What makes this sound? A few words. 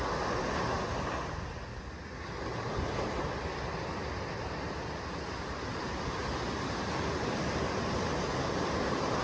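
ocean waves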